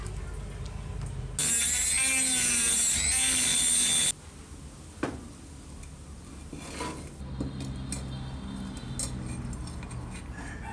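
A rooster crowing once, loud, for nearly three seconds with a wavering pitch. Afterwards come a few faint clicks of metal parts being handled.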